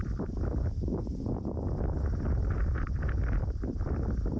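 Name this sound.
wind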